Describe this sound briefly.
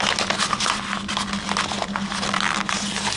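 Close-up chewing and crunching in a person's mouth on something white and crumpled.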